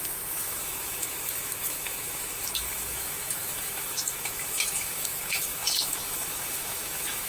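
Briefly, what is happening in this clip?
Battered Malabar spinach leaf deep-frying in a kadai of hot oil: a faint, steady bubbling with small scattered pops.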